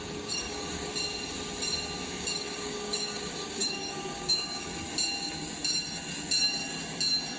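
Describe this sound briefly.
LEGO toy train running on plastic LEGO track.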